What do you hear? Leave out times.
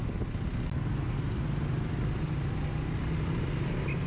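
Suzuki GSX-R150's single-cylinder engine running as the bike rides through dense city traffic, under a steady low rumble of road noise.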